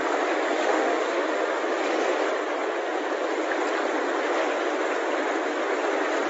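Steady, even rush of a mountain river's flowing water.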